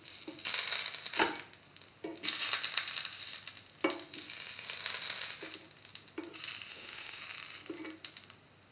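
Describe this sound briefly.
Oil sizzling under a lentil-filled bread sandwich frying in a pan.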